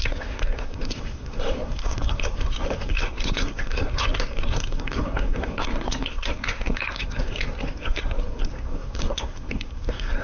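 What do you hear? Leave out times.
Close-miked chewing and biting of spicy braised abalone, a dense run of small wet clicks and smacks.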